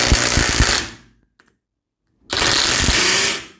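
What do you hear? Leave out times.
Impact wrench hammering a nut tight onto a bolt held in an adjustable wrench's jaws, through a socket. There are a couple of short blips.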